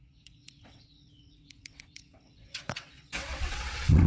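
2020 Ford Mustang GT's 5.0-litre V8 being started, warm after sitting 20 to 30 minutes. The starter cranks briefly about three seconds in, then the engine catches with a sudden loud burst through its quad exhaust just before the end.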